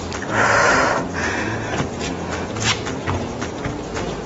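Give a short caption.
A woman breathing hard through slow burpees.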